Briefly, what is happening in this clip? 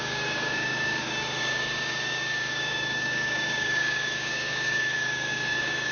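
Ryobi belt sander running on a timber board with finer sandpaper: a steady high motor whine over the hiss of the belt on the wood.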